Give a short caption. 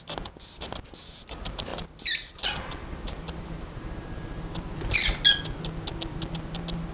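Lovebirds giving short, sharp, high-pitched calls, about nine scattered through, some in quick pairs.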